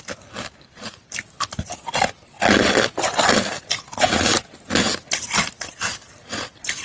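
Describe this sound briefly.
Hard, crunchy coloured ice being bitten and chewed.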